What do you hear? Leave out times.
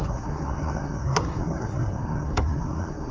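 Kayak on open water: a steady low rumble of water and air against the boat, with a few light scattered knocks on the hull.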